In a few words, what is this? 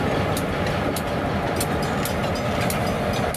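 diesel locomotive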